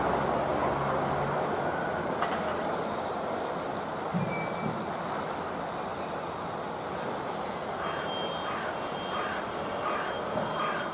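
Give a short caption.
Insects, crickets among them, trilling steadily in high-pitched tones over a low, even background noise.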